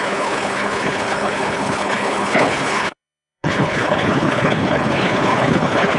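Diesel engine idling steadily, with a single sharp bang almost two and a half seconds in. The sound then cuts out for about half a second and comes back rougher, with wind buffeting the microphone over the engine.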